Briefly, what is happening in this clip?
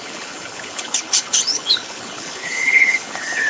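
White-rumped shama (murai batu) singing.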